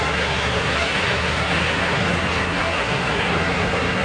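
Engine idling steadily, a low even drone over the noise of a large indoor arena.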